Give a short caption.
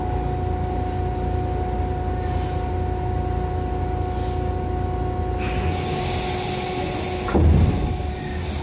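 Inside a Nishitetsu 600-series electric train car standing at a station.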